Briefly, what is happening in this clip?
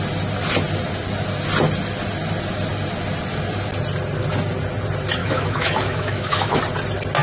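A large kitchen knife cutting a napa cabbage into wedges on a thick wooden chopping block.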